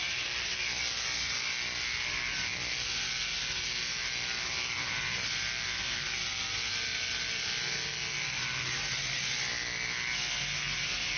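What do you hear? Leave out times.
Sheep-shearing machine running steadily, its handpiece on a flexible drive arm clipping through a sheep's fleece with a continuous buzzing whir.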